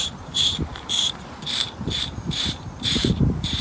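An insect, cricket-like, chirping steadily: short high chirps at one pitch, about two and a half a second. Under it runs low scuffing and rubbing from a grooming block against the horse's coat and muzzle, loudest about three seconds in.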